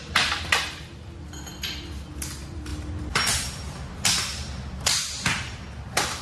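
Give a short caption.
Hatchet chopping dry wooden boards into kindling.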